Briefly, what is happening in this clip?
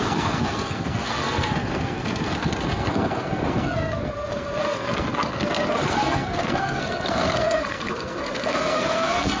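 Sur Ron Light Bee X electric dirt bike ridden over a rough forest trail: the electric motor's whine rises and falls in pitch with the throttle, over a rumble and frequent knocks from the bike on the bumps. It is heard from a microphone inside the rider's helmet.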